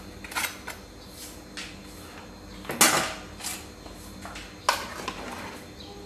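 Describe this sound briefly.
Kitchen handling sounds: light clicks and knocks of a knife and plastic tofu tray as tofu is cut by hand over a metal pot and the utensils are set down.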